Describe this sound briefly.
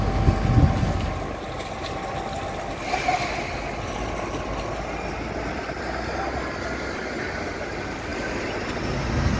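Orion VII diesel-electric hybrid city bus pulling away from a stop and driving off.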